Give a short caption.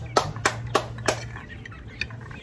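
Many short animal calls, bird-like and clucking, throughout.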